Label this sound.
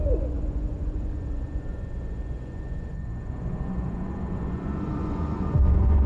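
truck engine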